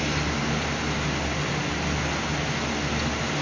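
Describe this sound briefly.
Steady machinery drone: a constant low hum under an even hiss, with no change in pitch or level.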